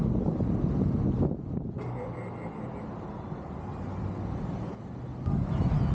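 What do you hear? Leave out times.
Wind rushing over a microphone mounted on the outside of a moving pickup truck, over a steady low road and engine rumble from the truck driving.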